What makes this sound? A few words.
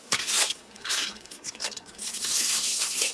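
plastic packaging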